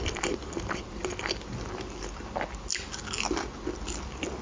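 Close-miked chewing and biting of a breaded chicken McNugget: many small crunches of the fried coating, with one sharper, louder crunch about three seconds in.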